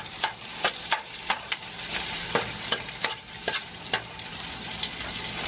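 Sliced onions sizzling in hot oil in an aluminium pot on full heat, with a steady hiss and a spoon knocking and scraping against the pot about three times a second as they are stirred.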